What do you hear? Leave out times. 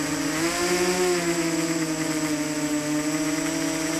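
Motor and propeller of a small radio-controlled model aircraft, heard from a camera on board.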